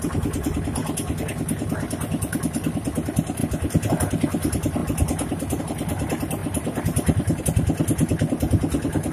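Engine running steadily with a fast, even pulse, powering a rotating carrot-washing drum as it turns.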